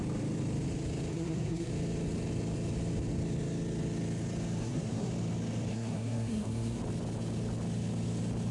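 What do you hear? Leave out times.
Vỏ lãi long-tail boat with a converted vehicle engine running hard at high speed: a steady engine drone over rushing water and spray hissing along the hull.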